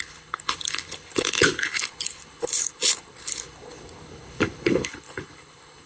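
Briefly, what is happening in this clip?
Glossy slime being pressed, poked and stretched by hand, giving sticky crackles, clicks and small pops in irregular clusters.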